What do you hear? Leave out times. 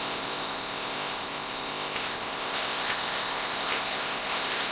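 Steady, high-pitched chorus of insects in a grassy field.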